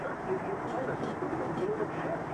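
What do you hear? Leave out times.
Steady engine and road noise inside a semi-truck cab on a wet highway, with an indistinct voice from the cab radio underneath.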